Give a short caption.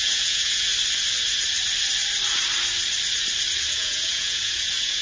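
Cicadas calling in a steady, continuous high-pitched buzz.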